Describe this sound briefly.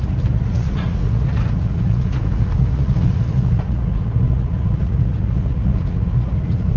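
Passenger train running at speed, heard from inside the car: a steady low rumble of wheels on the rails.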